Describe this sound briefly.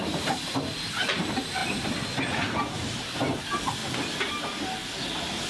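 GWR No. 813 0-6-0 saddle tank steam locomotive moving slowly with a train of loose-coupled freight wagons: steam hissing over a run of irregular clanks and knocks from the wheels and couplings.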